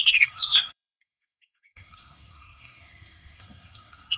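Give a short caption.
Oriental magpie-robin singing two short, loud bursts of quick, varied whistled notes.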